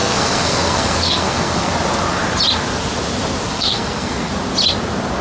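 A bird chirping faintly: five short, high chirps spaced about a second apart.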